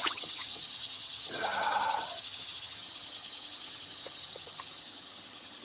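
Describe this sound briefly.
Cicadas singing in the trees as a steady, high, hissing drone.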